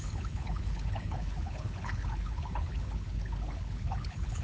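Low, steady wind rumble with faint trickling and scattered small clicks as a wet cast net is gathered and arranged on the arm.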